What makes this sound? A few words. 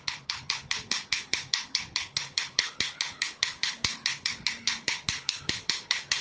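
screwdriver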